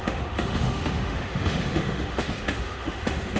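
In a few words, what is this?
train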